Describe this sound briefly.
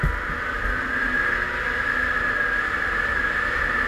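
Derbi Senda Xtreme 50's two-stroke 50 cc engine pulling the bike along the road.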